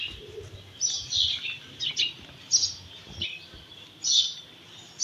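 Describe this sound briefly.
Many small birds chirping in quick, short, high calls, with a few sharp clicks among them.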